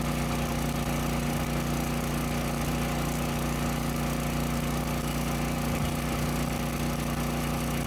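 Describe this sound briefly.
Miller engine-driven welder-generator running steadily.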